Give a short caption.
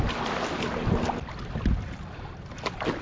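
Kayak moving fast across choppy water, with irregular splashes and water slapping against the hull. Wind rumbles on the microphone underneath.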